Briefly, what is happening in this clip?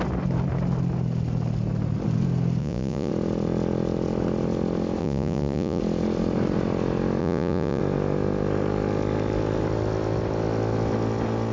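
Suzuki GSX-S150's single-cylinder four-stroke engine pulling at road speed, its pitch rising and falling with the throttle.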